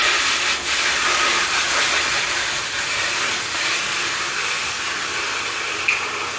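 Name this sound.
garden hose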